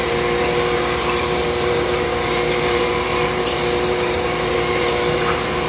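Aquarium air pump and bubbler running, a faint steady hum with a low wash of bubbling.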